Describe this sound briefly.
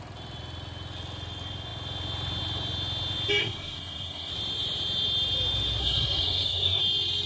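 Traffic in a jam: vehicle engines running.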